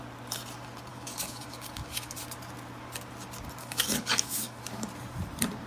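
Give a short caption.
White cardstock being folded and creased by hand on a hard tabletop: faint, scattered paper rustles and scrapes.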